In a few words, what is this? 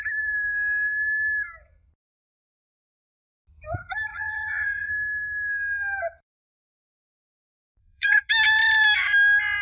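rooster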